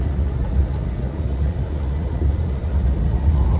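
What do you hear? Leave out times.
Steady low rumble of a pickup truck driving over gravel, heard from inside the cab.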